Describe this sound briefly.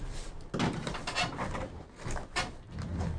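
Handling noises of a sealed trading-card hobby box being opened: irregular rustling and scraping of cardboard and wrapping, with a few soft knocks.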